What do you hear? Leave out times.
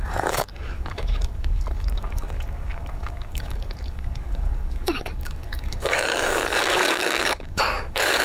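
Soup being sucked out of a soup dumpling through a drinking straw, close to the microphone: many short slurps.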